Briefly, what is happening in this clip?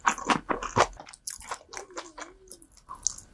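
Close-miked eating sounds: a person biting and chewing crisp, crunchy food in rapid runs of sharp crunches.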